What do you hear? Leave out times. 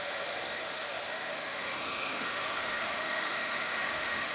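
Hand-held hair dryer running steadily with a blowing noise and a faint motor whine, drying wet watercolour paint.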